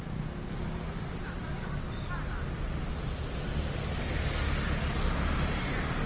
Zhongle Rd., Minxiong Township - in the traditional market area
Walking in the traditional market area, lunar New Year, traffic sound, vendors peddling
Binaural recordings, Sony PCM D100+ Soundman OKM II
Chiayi County, Taiwan, 15 February 2018